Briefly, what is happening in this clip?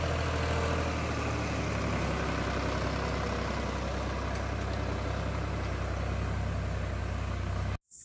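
Ford 3600 tractor's three-cylinder diesel engine running steadily as the tractor drives across tilled ground.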